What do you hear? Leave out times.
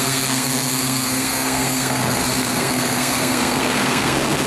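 Tarot 680Pro hexacopter's six motors and propellers droning steadily in flight, heard from a camera on the craft, the pitch wavering slightly. Wind rush swells over it in several gusts.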